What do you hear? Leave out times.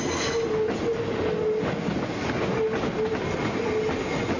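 Tobu electric commuter train running close by, its wheels clattering over the rail joints with a steady whine throughout.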